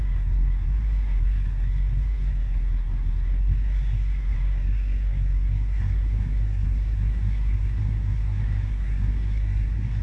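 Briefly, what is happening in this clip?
Off-road 4x4 vehicle driving slowly over a rough track, heard from inside the cabin: a steady low engine rumble with a few light knocks.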